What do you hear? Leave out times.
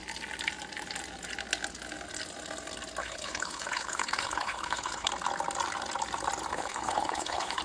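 Cold water poured from a measuring cup into a plastic 2-liter soda bottle.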